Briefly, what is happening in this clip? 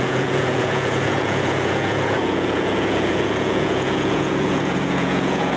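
Steady, loud drone of a propeller jump plane's engines heard from inside its bare metal cabin, with a constant low hum.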